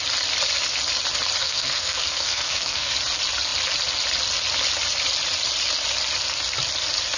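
Marinated pork and chicken pieces sizzling in hot oil in a nonstick pan: a steady frying hiss as the meat browns. It cuts off abruptly near the end.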